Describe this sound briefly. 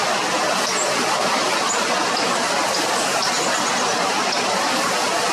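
Steady background hiss with faint, short, high chip calls of small birds scattered through it.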